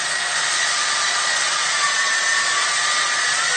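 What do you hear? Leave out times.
WLtoys V666 quadcopter's four motors and propellers running: a loud, steady whine of several pitches that drift up and down together as the throttle changes.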